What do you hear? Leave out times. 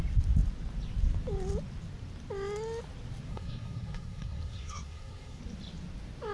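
Cat meowing: three short, pitched meows.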